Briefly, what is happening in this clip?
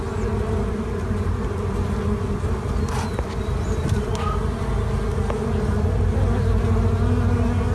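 A honeybee swarm buzzing as a steady, low hum.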